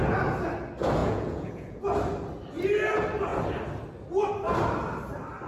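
Heavy thuds of wrestlers striking the ring, about four in six seconds, each followed by shouted voices, with echo from a large hall.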